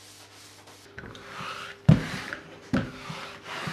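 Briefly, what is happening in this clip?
Hand work on a lithographic stone.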